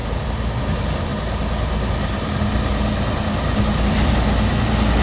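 Diesel multiple unit approaching on the line, its engine a steady low drone that grows gradually louder as it nears.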